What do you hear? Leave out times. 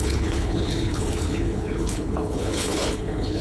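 Eating by hand: fingers mixing rice with dal and curry on a plate, with small wet clicks and squelches, and chewing, over a steady low hum.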